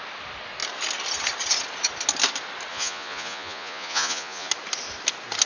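Small metal items clinking and rattling as they are handled: a quick, irregular run of light clinks starting about half a second in, over steady wind noise on the microphone.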